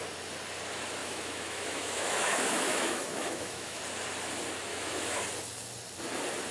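Garden hose spray nozzle spraying water onto a car's hood, a steady hiss with water splattering on the paint as the panel is flooded. The spray dips briefly about six seconds in and then comes back.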